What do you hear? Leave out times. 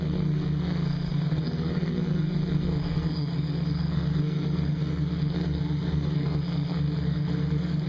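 DJI F450 quadcopter's four electric motors and propellers buzzing steadily, heard close from the camera on the frame, with the pitch wavering slightly as the motor speeds are adjusted in flight.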